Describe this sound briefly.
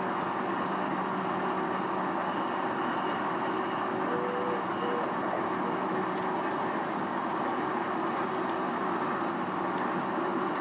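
JR East E233 series electric commuter train running between stations, heard from inside motor car MoHa E233-1438: a steady rumble of wheels on rail with a constant hum.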